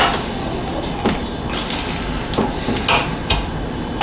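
Steel fender and its mounting bolts clicking and knocking as the fender is hung by hand: about five separate short clicks and clinks, some ringing briefly.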